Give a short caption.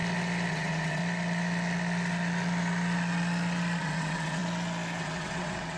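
CNC needle cutter running as its reciprocating needle cuts 3 mm Depron foam.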